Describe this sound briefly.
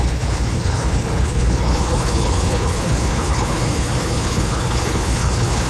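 Steady rushing noise over a low rumble, with faint background chatter from a busy backstage room.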